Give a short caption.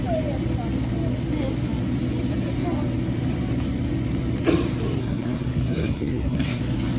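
Fried rice sizzling on a steel teppanyaki flat-top griddle while a metal spatula scrapes and flips it, with occasional taps of the spatula on the steel.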